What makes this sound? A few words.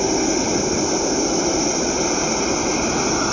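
jet engine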